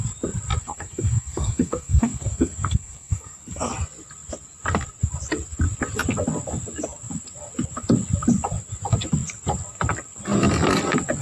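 Irregular low knocks and rustles of handling in a small aluminium boat, with a denser rustle about ten and a half seconds in. A steady high-pitched insect drone from the riverside runs underneath.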